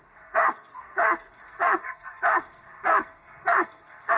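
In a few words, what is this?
dog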